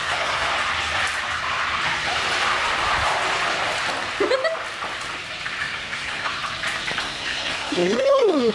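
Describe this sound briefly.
Food frying in hot oil in a pan.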